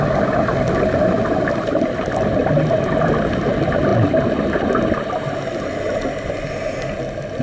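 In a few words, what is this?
scuba regulator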